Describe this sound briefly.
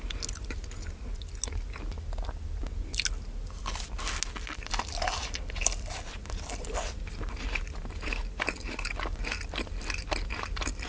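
Close-miked eating sounds: chewing of soft strawberry crepe cake with whipped cream, and bites into a macaron whose thin shell crunches, with many small crisp clicks and crackles throughout. A steady low hum runs underneath.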